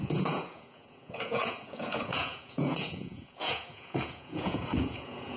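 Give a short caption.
Steel bar clamps being unscrewed and pulled off a plywood press: irregular metallic clanks and clicks, with a few knocks of wood as the clamps and boards are handled.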